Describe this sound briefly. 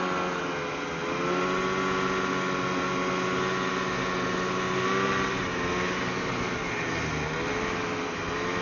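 Snowmobile engine running under way.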